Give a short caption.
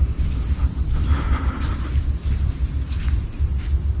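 Steady high-pitched chorus of trilling insects such as crickets, over a low rumble.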